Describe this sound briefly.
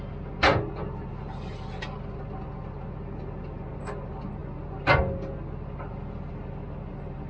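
Log loader's engine running with a steady low hum.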